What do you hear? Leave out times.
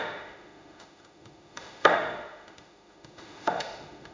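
Chef's knife cutting a carrot into pieces on a wooden cutting board.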